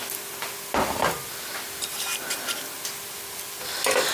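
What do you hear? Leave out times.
Dishes knocking on a counter.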